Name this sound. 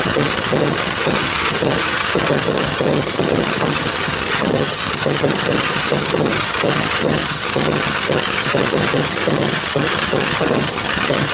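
firework battery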